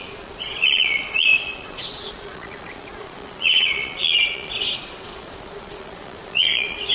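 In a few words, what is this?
bird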